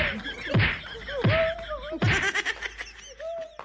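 Four hard blows land on a person in an even rhythm, about 0.75 s apart, and stop a little over two seconds in. A high, wavering voice cries out over and between them.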